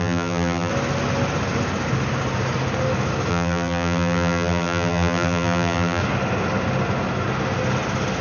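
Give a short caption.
A machine running steadily with a low, even hum.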